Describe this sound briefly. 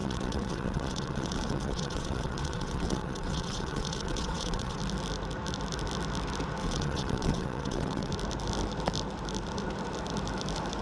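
Steady rush of wind over a bike-mounted action camera's microphone with tyre noise, from a road bicycle ridden at about 40 km/h in a group.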